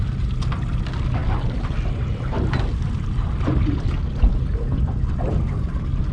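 Water lapping and trickling against the hull of a small boat over a steady low rumble, with a few light knocks and rattles.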